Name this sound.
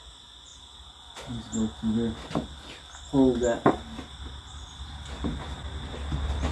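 power tool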